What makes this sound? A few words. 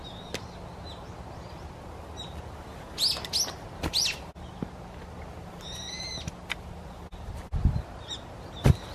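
bird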